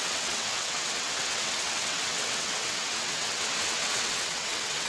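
Waterfall cascading down a rock face: a loud, steady rush of falling water, heavy in hiss.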